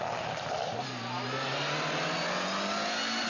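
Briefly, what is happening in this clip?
Hillclimb race car engines accelerating hard, starting with a Mitsubishi Lancer Evo IX. The pitch climbs in repeated rising sweeps and drops back at each gear change.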